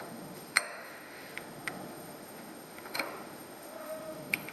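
Brass gear and small metal parts being handled and seated in a height gage's dial housing: a few light, sharp clicks and taps, the loudest about a second in, others around two and three seconds in and near the end.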